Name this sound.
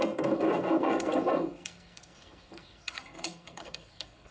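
metal lathe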